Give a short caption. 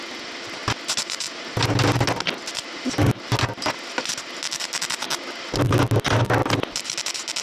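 Electric arc welding on a rusty steel tractor fuel tank.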